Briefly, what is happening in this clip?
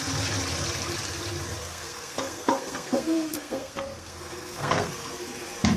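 Lever-operated toilet cistern flushing.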